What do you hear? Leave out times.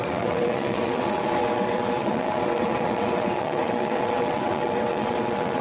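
Arke electric dough sheeter running steadily, a motor hum with a few clear held tones, as a sheet of dough passes through its rollers.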